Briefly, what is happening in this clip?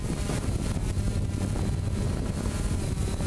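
Quadcopter drone's propellers and motors heard from its own onboard camera, a loud steady buzz mixed with wind buffeting the microphone.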